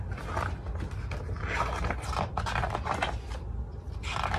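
Paper rustling as a paperback picture book's cover is opened and its pages are turned by hand, in faint irregular rustles with a brief pause about three and a half seconds in.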